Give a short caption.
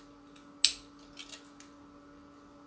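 Small sharp clicks and taps of a metal pick tool against a thin metal cutting die as a die-cut paper shape is poked out of it.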